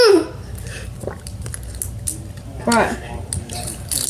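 A child's loud, steady, closed-mouth "mmm" hum, a reaction to a sour candy in his mouth, ending about half a second in. Then it is quiet apart from a few faint clicks, until a child says "What?" near the end.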